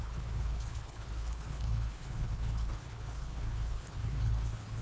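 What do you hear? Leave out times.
Ambient rain recording: steady rain falling, with faint scattered drop ticks and a low rumble that swells and fades.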